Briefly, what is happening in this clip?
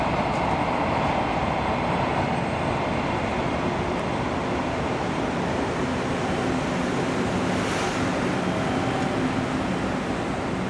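Container wagons of a long freight train rolling away on the rails.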